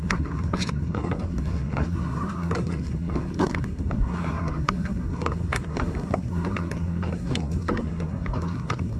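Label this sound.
kayak pedal drive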